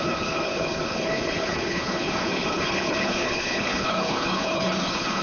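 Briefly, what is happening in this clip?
Airliner turbine running on the apron: a steady high-pitched whine made of several fixed tones over a broad rushing hiss.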